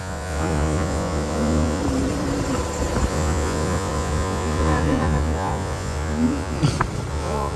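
Small motorcycle engine running steadily while riding, with wind noise on the microphone. A single sharp click comes about six and a half seconds in.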